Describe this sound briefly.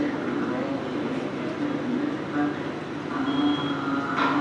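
A woman's voice from a patient video played over a hall's loudspeakers: her voice after a botulinum toxin injection for spasmodic dysphonia. It is muffled, with a steady hiss from the playback.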